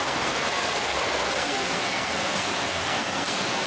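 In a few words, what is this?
swimmers splashing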